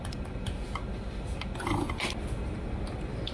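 Spoon spreading mayonnaise-based sauce onto toasted burger buns on a ceramic plate: faint scraping with small scattered clicks of the spoon, two sharper clicks a little past halfway and near the end.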